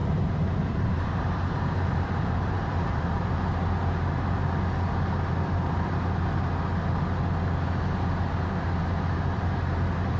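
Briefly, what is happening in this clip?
Steady low rumble of road and engine noise heard from inside a car's cabin, driving at about 60 km/h through a road tunnel.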